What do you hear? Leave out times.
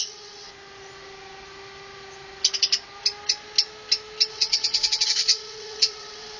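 Lovebird (Agapornis) giving loud, sharp, shrill chirps in quick runs of several notes, with pauses between the runs.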